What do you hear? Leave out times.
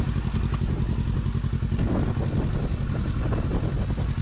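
Kawasaki Versys 650 parallel-twin engine running at low revs.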